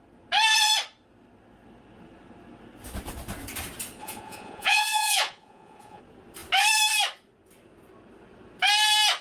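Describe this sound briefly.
Moluccan cockatoo screaming.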